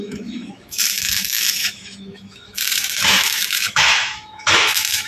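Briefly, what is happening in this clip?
Stick (arc) welding on steel checker plate.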